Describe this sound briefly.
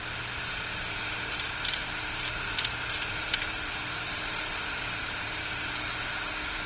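Outrigger fishing boat's engine running steadily while underway. A few short clicks or knocks sound over it.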